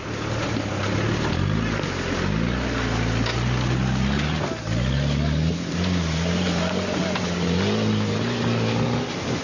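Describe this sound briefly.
Off-road 4x4's engine revving up and down over and over, short rising bursts of throttle as it works through a trial obstacle.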